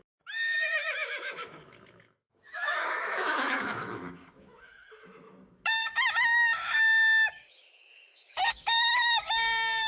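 A horse whinnies with a wavering call, then gives a rougher, noisier call. A rooster then crows twice, about five and a half and eight and a half seconds in, each crow held for about a second and a half.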